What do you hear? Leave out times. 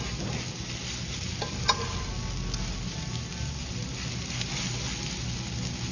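Kkakdugi fried rice sizzling in a cast-iron pan while a metal spoon stirs and scrapes it.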